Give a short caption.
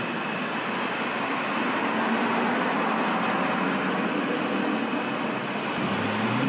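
Motor vehicle engines and road noise.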